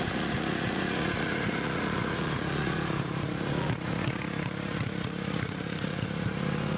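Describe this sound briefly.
Brand-new 2017 Kawasaki KX450F's single-cylinder four-stroke engine running at a steady idle.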